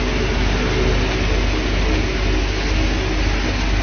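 A steady low machine hum with hiss, unchanging throughout.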